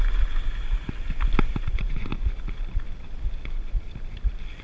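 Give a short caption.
Mountain bike descending a rough dirt singletrack: wind buffeting the action camera's microphone with a steady low rumble, and frequent clicks and rattles from the bike jolting over rocks and roots.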